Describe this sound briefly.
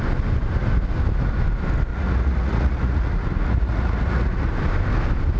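Riding noise from a motorcycle: steady wind rumble on the microphone over the motorcycle's running engine.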